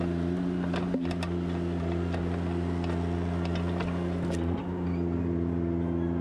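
An engine running at a steady speed, with a few sharp knocks and clicks in the middle.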